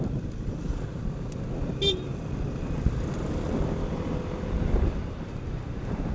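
Riding noise from a Yamaha NMAX scooter on a rough road: a steady low rumble of engine, wind and road, with scattered small knocks. A brief horn toot sounds about two seconds in.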